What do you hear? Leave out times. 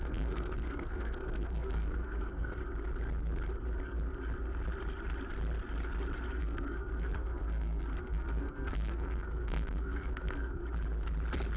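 Wind buffeting and road rumble on a camera microphone carried on a moving bicycle: a loud, steady low drone with no breaks.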